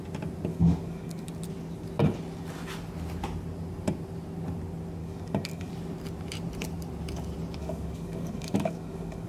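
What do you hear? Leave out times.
Small screwdriver tip of a Victorinox Swiss Army knife clicking and scraping in the slot of a wall switch plate screw as it is fitted and turned.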